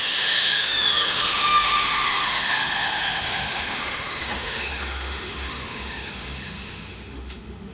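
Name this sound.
miter saw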